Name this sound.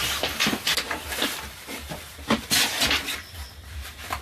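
fabric rustling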